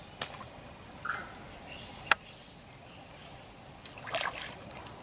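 River water sloshing and splashing at the bank as a giant gourami is landed by hand, with a few sharp clicks and a louder splash about four seconds in.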